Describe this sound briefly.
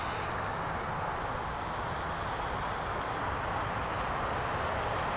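Redcat RC rock crawler's electric motor and drivetrain whirring steadily as it crawls over rock, with a thin steady high tone on top.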